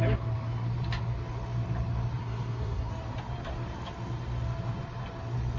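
JCB 3DX backhoe loader's diesel engine running steadily at low revs, a deep even hum, with a few light clicks.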